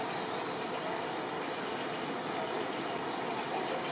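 Steady outdoor background noise with a couple of faint, short, high bird chirps.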